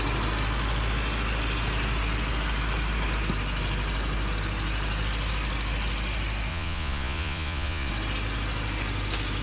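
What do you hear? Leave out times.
Engine of a heavily loaded log truck running steadily under load as the truck crawls through soft mud on a steep dirt track.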